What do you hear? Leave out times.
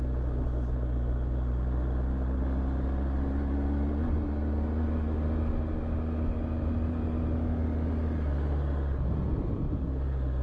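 Adventure motorcycle engine pulling at low revs while riding a trail, its pitch rising and falling gently with the throttle, over a steady rushing noise.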